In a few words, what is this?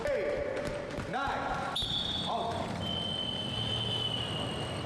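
auto-rickshaw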